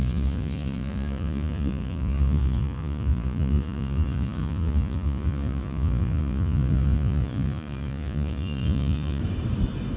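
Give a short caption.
Outdoor park ambience.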